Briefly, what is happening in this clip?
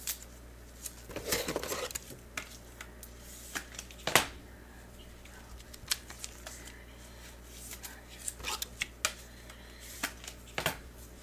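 Trading card packaging and cards being handled on a desk: faint scattered clicks and rustles.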